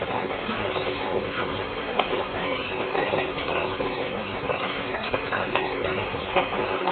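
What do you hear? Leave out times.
Aquarium water circulating: a steady fizzing, bubbling hiss scattered with small crackles and ticks, over a steady low hum from the tank's pump.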